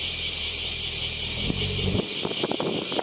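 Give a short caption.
Road traffic: the engines of passing vehicles under a steady high hiss.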